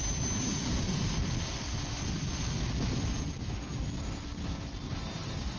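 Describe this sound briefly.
Handley Page Victor K2's Rolls-Royce Conway jet engines running in a loud ground engine run: a deep roar under high whining tones that slowly rise in pitch.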